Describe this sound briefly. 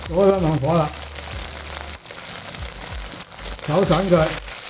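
Chicken pieces sizzling in hot oil in a wok over a gas burner on high heat, with the light scrape and clatter of a spatula and chopsticks stirring them.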